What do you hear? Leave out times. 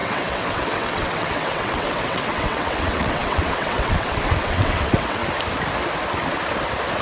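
Small creek waterfall splashing over rocks into a pool.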